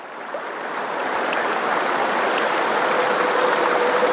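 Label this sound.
river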